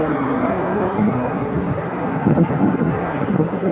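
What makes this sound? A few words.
ambient noise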